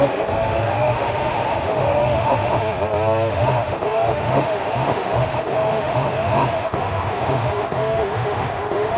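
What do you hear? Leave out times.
Old Stihl two-stroke chainsaw ripping lengthwise through a squared ulin (Borneo ironwood) beam.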